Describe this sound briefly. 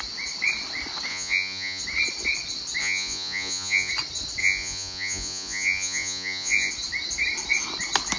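Forest chorus of crickets and other insects.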